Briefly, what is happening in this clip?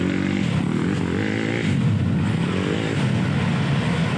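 Dirt bike engines revving hard and unevenly as they claw up a steep, loose dirt climb, several engines overlapping.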